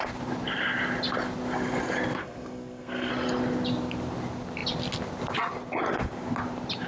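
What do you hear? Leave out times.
Tennis balls struck with a racket on slow-swing topspin kick serves: a few sharp pops spread out, each with a smaller knock of the ball landing, over a steady low hum.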